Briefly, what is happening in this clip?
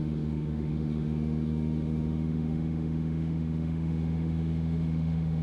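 Mitsubishi Canter 4x4 dump truck's diesel engine running steadily at an even pitch while the truck drives, heard from inside the cab.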